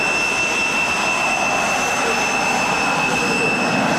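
Fouga Magister's twin Turbomeca Marboré turbojets whining steadily as the jet taxis past on the runway, a high-pitched whine over a rushing noise.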